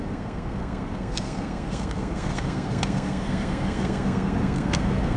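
Steady background noise: a low hum under a hiss, with a few faint clicks.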